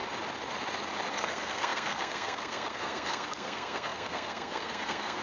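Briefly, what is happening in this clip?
Freight train cars rolling steadily past, with steel wheels running on the rails.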